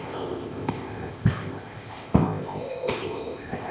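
Volleyball struck by players' hands during a rally: three sharp slaps roughly a second apart, the middle one loudest, over the voices of onlookers.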